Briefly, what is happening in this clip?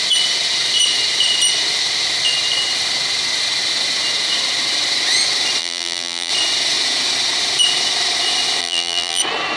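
Steady high-pitched insect buzzing in bushland.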